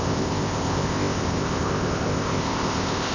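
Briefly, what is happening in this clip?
Heavy surf.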